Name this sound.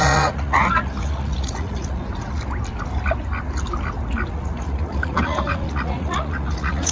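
goose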